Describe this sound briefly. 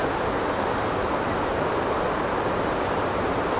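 Steady, even rushing of a mountain river's running water.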